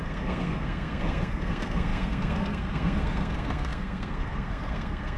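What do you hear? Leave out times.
Inside a JNR 113 series electric train running at speed: a steady, loud rumble of wheels on rail.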